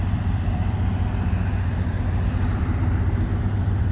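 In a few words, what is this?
truck engine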